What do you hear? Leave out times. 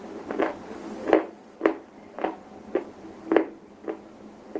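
Close-miked biting and chewing of a chalky white shele stone.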